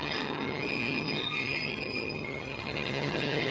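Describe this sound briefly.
Big Thunder Mountain Railroad mine-train coaster cars running along the track, wheels rumbling steadily.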